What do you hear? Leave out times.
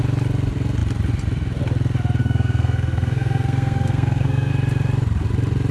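Motorcycle engine running steadily at riding pace, heard from the rider's seat.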